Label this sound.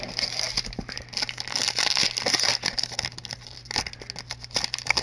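foil wrapper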